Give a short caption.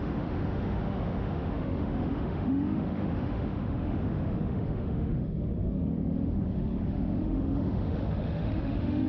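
Dirt bike engine running under throttle, heard from the rider's helmet, with its tone rising and falling as the throttle changes, over a steady rush of wind and tyre noise.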